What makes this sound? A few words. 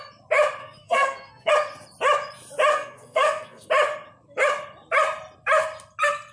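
dog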